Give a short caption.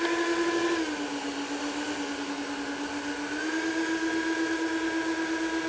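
Electric ducted-fan motors of a radio-control Su-35 jet model whining as it taxis. The pitch steps up and down with the throttle.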